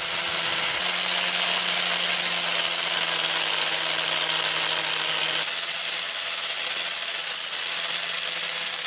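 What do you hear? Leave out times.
Electric rotary tools with spinning brush and abrasive wheels grinding rust off a hammer head.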